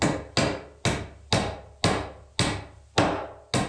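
A hammer driving a nail into wooden wall framing: about ten steady, evenly paced blows, roughly two a second.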